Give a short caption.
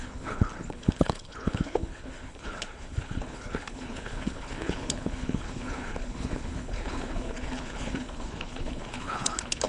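Radon Swoop 170 full-suspension mountain bike descending a dirt trail at speed: steady rolling noise of tyres on dirt, with frequent rattles and knocks from the bike over bumps.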